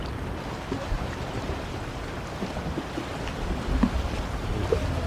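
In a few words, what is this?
water lapping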